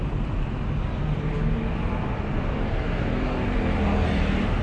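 City road traffic: cars and vans driving past, a steady engine and tyre rumble with one engine's note rising through the middle.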